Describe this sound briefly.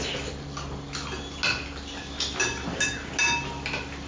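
Bowls of chicken thukpa noodle soup being eaten: wet slurps of noodles and broth, with spoons and forks clinking against ceramic bowls.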